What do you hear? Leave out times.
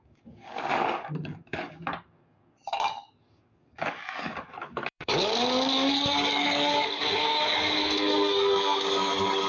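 Short knocks and clatter of a plastic grinder jar being handled and fitted.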